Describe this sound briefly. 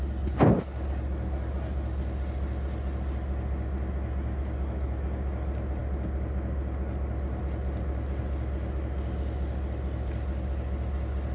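Diesel locomotive engine idling steadily with a low hum.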